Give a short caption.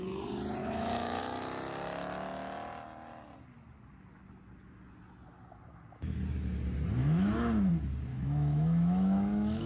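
Performance cars accelerating away, engines revving up and down as they pull off and pass.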